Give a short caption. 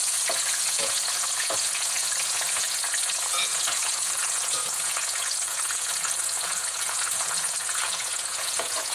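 Prawns, squid and fish pieces in an egg and cornflour coating deep-frying in hot oil in a pot, making a steady, loud sizzle. A few sharp clicks of metal tongs against the pot come through the sizzle as the pieces are turned.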